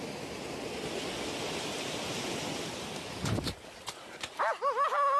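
Steady rushing of ocean surf washing up the beach, cut off about three and a half seconds in with a low thump. Near the end a high, wavering voice squeals.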